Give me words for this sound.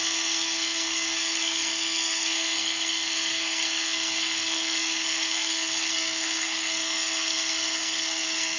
Sound effects > Objects / House appliances
TOOLPowr Power Screwdriver Nicholas Judy TDC
A power screwdriver.
screwdriver, power-screwdriver, power